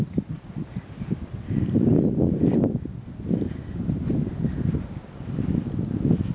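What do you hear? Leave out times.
Irregular low rumbling gusts of wind buffeting a handheld camera's microphone, mixed with handling and footstep noise as it is carried along a sandy beach.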